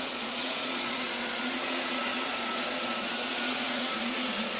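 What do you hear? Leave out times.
Pro Stock pulling tractors' turbocharged diesel engines running at high revs under full load while dragging the pulling sled, loud and continuous, the pitch wavering slowly up and down.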